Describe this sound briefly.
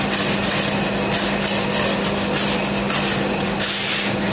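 Two metal spatulas scraping and chopping frozen Monster Energy White on the steel cold plate of a rolled-ice-cream machine.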